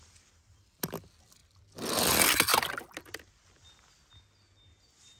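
A sharp click, then a splash of water lasting about a second as a small toy car drops into a plastic tub of water.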